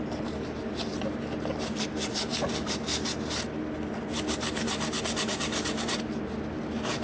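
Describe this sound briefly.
Sandpaper on a sanding block rubbed back and forth in fast strokes over body filler on a plastic model-car fender, blending the filled seam smooth.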